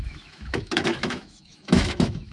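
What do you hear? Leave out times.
Irregular knocks, thumps and rustles of rod and gear being handled in a small fishing boat while a hooked blue catfish is fought.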